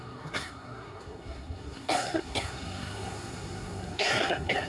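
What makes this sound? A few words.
cough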